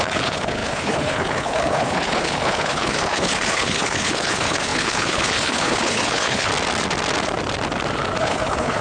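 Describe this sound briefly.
125cc two-stroke TaG kart engine heard from the driver's seat under racing load, its pitch rising and falling as the throttle is worked through the corners, over a loud rushing noise of wind on the onboard microphone.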